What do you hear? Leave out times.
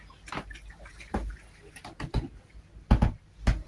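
Irregular light knocks and thumps of footsteps and movement in a small wood-panelled room.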